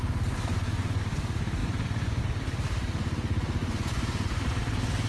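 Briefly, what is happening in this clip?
Four-wheeler (ATV) engine running steadily, a low drone with a fast even pulse.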